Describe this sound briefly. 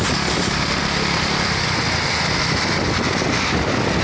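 Small motorcycle engine running steadily at road speed, with road and wind noise on the microphone.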